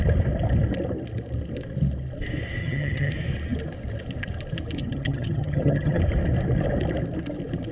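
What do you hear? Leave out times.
A scuba diver breathing through a regulator, heard underwater through the camera housing.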